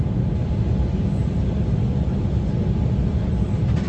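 Steady cabin noise inside an Embraer ERJ-175 airliner descending toward landing: an even low rumble of airflow and its wing-mounted General Electric CF34 turbofan engines.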